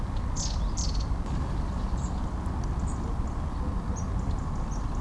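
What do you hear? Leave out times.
Small birds calling.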